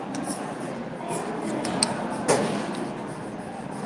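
Chalk scratching across a blackboard as a word is written, faint, with a few sharper taps of the chalk.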